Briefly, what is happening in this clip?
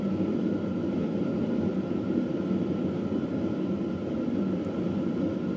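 Steady mechanical drone of a fan-type machine running, with a faint steady whine in it.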